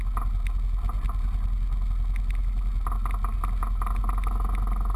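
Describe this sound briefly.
Four-wheeler engine idling steadily close to the microphone.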